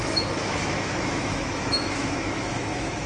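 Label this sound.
machine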